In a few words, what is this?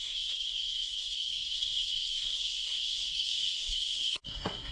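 insects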